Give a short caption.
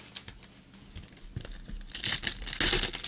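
A cardboard trading-card box and its plastic wrapping being handled and torn open by hand.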